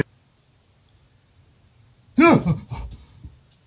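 A man's short wordless shout, rising then falling in pitch, about two and a half seconds in, followed by a few faint clicks.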